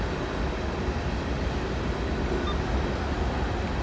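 Empty coal train's hopper cars rolling past, a steady rumble of steel wheels on rail.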